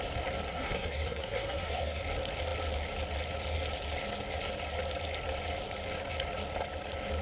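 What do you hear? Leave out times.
Steady rumbling ride noise of a mountain bike on a dirt track: tyres rolling over the packed earth and wind buffeting the action camera's microphone.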